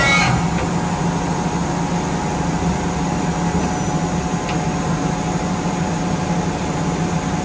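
Miyano BNE-51SY CNC lathe running with a steady machine hum. A brief rising whine near the start comes as the tool turret moves toward the sub-spindle, and there is a faint click about four and a half seconds in.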